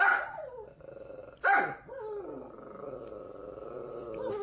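Chihuahua giving two sharp alert barks about a second and a half apart, then a long, low, steady growl. It is barking at an animal it has been told is outside.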